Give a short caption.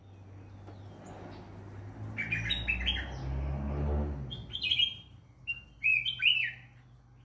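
A caged cang jambul songbird singing.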